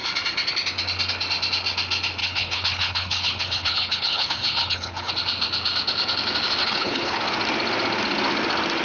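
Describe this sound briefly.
Small live-steam garden-railway locomotive chuffing rapidly and evenly as it hauls a train of bogie wagons.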